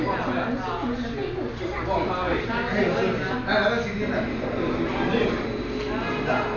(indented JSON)
{
  "title": "Houli District, Taichung City - in the restaurant",
  "date": "2014-03-11 17:56:00",
  "description": "in the restaurant\nBinaural recordings",
  "latitude": "24.31",
  "longitude": "120.73",
  "timezone": "Asia/Taipei"
}